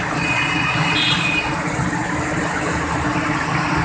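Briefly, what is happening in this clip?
Motorcycle engines running as they ride through a flooded street, over a steady wash of rain and churning water.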